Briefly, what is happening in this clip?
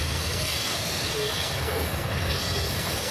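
A long freight train's cars rolling steadily past, a continuous rumble of steel wheels on rail with a high, steady squeal from the wheels.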